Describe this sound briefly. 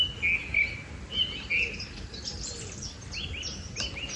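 Several birds singing and chirping, with short calls repeated all through, over a low steady rumble.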